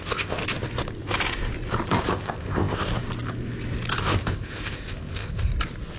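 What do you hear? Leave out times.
Crampons crunching into soft snow and an ice axe being jabbed into the slope, an irregular run of steps while down-climbing steep snow.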